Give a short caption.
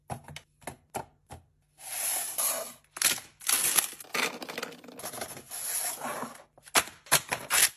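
Close-up food-handling sounds: sharp clicks and knocks as food is set into clear plastic storage containers, with stretches of plastic packaging rustling and crinkling.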